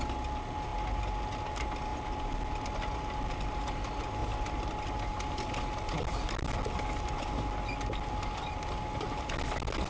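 Off-road vehicle heard from inside the cabin, its engine running with a low rumble as it drives over a rough, snow-covered forest track. Knocks and rattles come from the bumps, several of them about halfway through and again near the end, over a steady thin whine.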